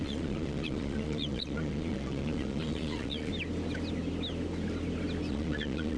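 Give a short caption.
Young broiler chickens in a crowded shed calling with many short, high peeps, over a steady low mechanical hum.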